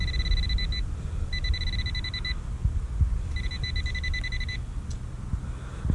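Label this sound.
pinpointer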